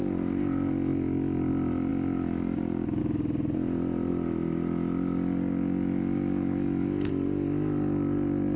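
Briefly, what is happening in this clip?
Small four-stroke trail motorcycle engine running steadily.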